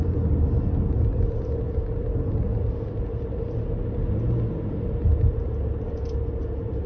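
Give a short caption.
Road noise heard inside a moving car.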